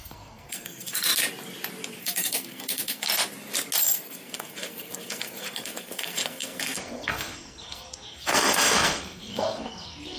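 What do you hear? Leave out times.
Metal tools and motorcycle parts clanking and knocking on a tiled floor while a rusty front wheel and fork are dismantled.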